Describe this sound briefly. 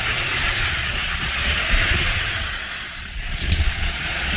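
Suzuki Jimny's 1.5-litre four-cylinder petrol engine pulling under load as the 4x4 crawls up a steep, loose sandy slope.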